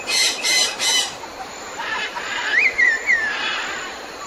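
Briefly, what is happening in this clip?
Several small birds chirping and whistling.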